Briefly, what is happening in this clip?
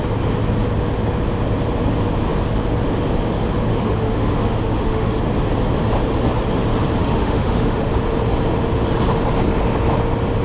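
Suzuki Burgman 125 single-cylinder scooter running at steady highway cruising speed, its engine drone mixed with heavy wind rush over the onboard microphone.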